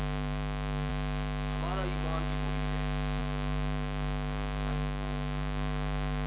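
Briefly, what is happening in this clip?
Loud, steady electrical mains hum on the microphone and sound system, with faint snatches of a man's voice breaking through now and then.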